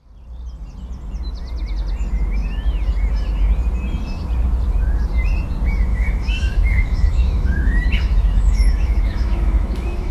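Several birds chirping and singing, with short rising and falling calls and a quick trill, over a steady low rumble; the sound fades in from silence over the first couple of seconds.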